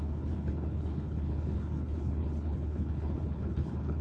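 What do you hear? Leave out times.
Steady cabin noise inside an Embraer E175 airliner in flight: a constant low drone of the GE CF34 turbofan engines and rushing air, heaviest in the deep low end, with no change in pitch or level.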